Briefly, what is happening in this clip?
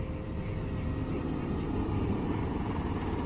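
Flatbed tow truck running steadily as its hydraulic winch pulls a car up the tilted bed.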